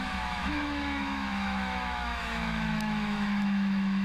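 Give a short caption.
BMW S1000RR's inline-four engine, heard from a camera mounted on the bike, pulling hard. Its pitch rises and falls repeatedly as it accelerates and slows, with a few sharp gear changes.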